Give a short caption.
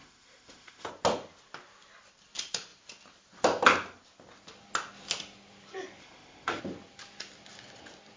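Handling noises: a string of irregular clicks and knocks, about a dozen.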